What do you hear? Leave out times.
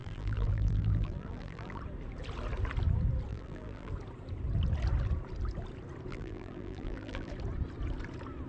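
Shallow seawater sloshing and splashing close to the microphone.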